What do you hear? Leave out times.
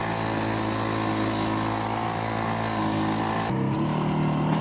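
Four-legged robotic pack mule (DARPA LS3-type) walking, its onboard engine and hydraulic power unit running with a steady, buzzing drone like a chainsaw. The drone changes pitch abruptly several times where the footage is cut.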